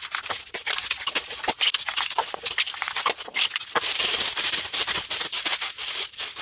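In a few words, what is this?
spray paint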